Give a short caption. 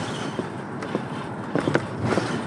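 City bus engine and road noise heard from inside the cabin while driving, a steady drone with a shifting engine note.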